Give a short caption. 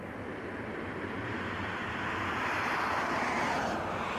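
Jet engine rush of a taxiing Boeing 777-300ER with GE90 engines.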